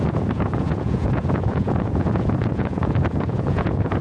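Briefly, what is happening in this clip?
Speedboat running at speed: wind buffeting the microphone in many short gusts over the steady low drone of the boat's engine.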